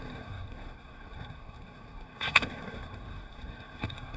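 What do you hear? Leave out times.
Enduro motorcycle engine running at low revs as the bike climbs a rocky trail, with loose stones clattering and several sharp knocks as it strikes rocks.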